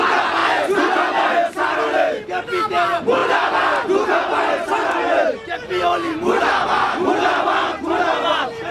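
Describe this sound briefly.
Large crowd of men shouting protest slogans, many voices overlapping without a break.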